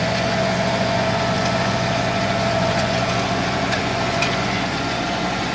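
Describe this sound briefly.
Compact tractor engine running steadily as it pulls a rear-mounted pair of disc hillers through loose soil, with a held whine over the engine that rises slightly in pitch.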